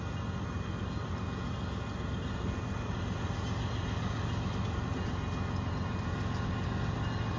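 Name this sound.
locomotive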